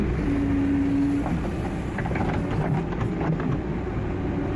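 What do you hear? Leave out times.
Backhoe loader's diesel engine running steadily under load while digging, with a higher tone that comes and goes as the arm works.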